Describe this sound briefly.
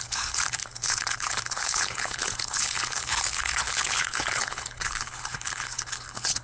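Crinkling and tearing of a trading-card pack's foil wrapper.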